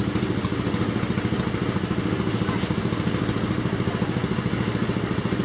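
Motorcycle engine idling steadily close by, a rapid even chugging.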